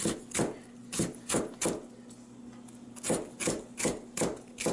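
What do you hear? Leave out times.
Chinese cleaver cutting red bell pepper into julienne strips, its blade knocking on a plastic cutting board.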